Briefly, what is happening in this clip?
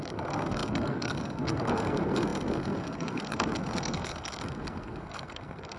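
Road noise with wind on the microphone, as while travelling along a road.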